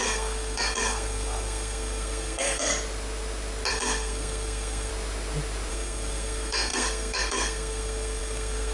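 Computer mouse clicking: about seven pairs of sharp clicks, each pair a fraction of a second apart, at irregular intervals. A faint steady hum runs underneath.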